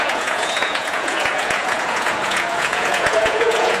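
Small crowd of football spectators applauding at full time, with voices calling out. A referee's whistle blast dies away about a second in.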